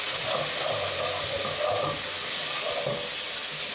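Onion and tomato masala with ground spices sizzling in a frying pan, with a wooden spatula stirring and scraping through it.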